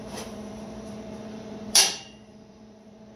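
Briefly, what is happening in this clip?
A quick run of about seven hammer blows on metal.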